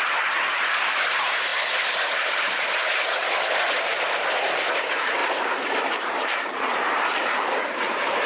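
Loud, steady jet noise of a BAE Hawk T1 flying past, its single Adour turbofan engine running.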